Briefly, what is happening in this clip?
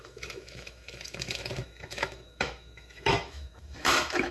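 Irregular knocks and clatters with rustling in between, from handling the blender jar and the stand mixer's glass bowl.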